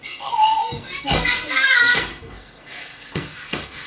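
A young child's excited squeals and laughter, high and sliding in pitch, followed near the end by a quick patter of bare feet running on a wooden floor.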